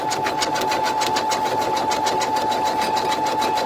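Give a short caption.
Home embroidery machine starting to stitch: a few light taps.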